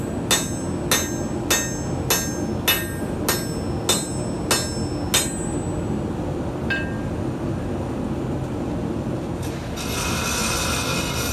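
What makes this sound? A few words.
hammer and anvil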